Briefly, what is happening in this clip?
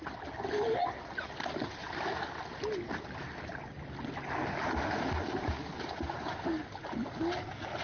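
Water splashing in a shallow stream pool as boys dive in, kick and swim, starting suddenly with a big splash and continuing in irregular bursts of splashing. Voices shout and call over the splashing.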